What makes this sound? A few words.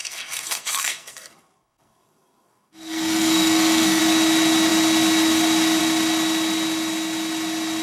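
sandblaster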